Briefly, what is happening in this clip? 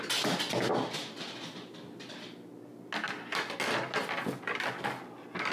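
Scissors snipping and working on stiff wire.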